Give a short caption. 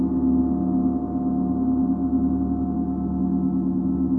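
A Paiste gong kept sounding by light, repeated mallet strokes from the wrist, building a continuous wash of overlapping low tones and higher shimmering overtones.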